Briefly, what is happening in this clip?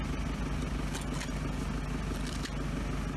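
Fountain water splashing steadily, with a low hum underneath.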